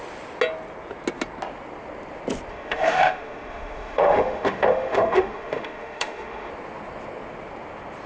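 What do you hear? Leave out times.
Clatter of enamelware: a metal scoop and an enamel bucket lid knocking and scraping against the bucket and bowl as flour is scooped out.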